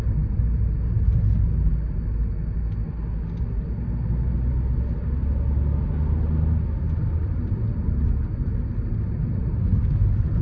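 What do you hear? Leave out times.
Ford Courier's 1.5-litre, 100 hp diesel engine and tyres heard from inside the cabin while driving: a steady low rumble of engine and road noise.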